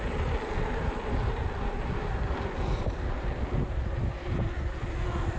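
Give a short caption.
Wind buffeting the camera's microphone as a mountain bike rolls along a paved road, a loud steady rumble. Under it, a faint hum that rises and falls slowly with the bike's speed, typical of knobby tyres on pavement.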